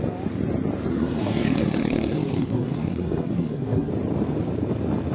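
Steady engine and road noise of a vehicle driving along a paved road, with a brief hiss of rushing air about one and a half seconds in.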